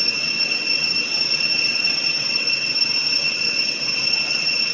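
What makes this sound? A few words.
cicada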